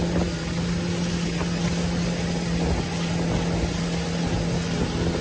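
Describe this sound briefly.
A small speedboat's engine running steadily at cruising speed, heard from the seats under the canopy, over the rush of wind and water.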